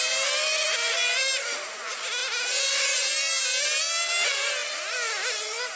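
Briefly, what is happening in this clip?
Several radio-controlled model racing cars lapping the track, their small high-revving motors whining and repeatedly rising and falling in pitch as they accelerate and brake, several overlapping at once.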